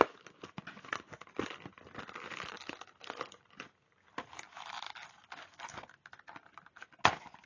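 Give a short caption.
Cardboard box being opened and handled by hand on a wooden tabletop: rustling and scraping of card, with several sharp knocks and taps.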